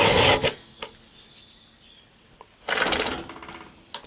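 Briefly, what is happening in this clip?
Flat file rasping on the depth gauges of a Stihl MS 231 C's .325 saw chain, filing them down to the guide. First come a handful of separate, slower strokes with pauses between them.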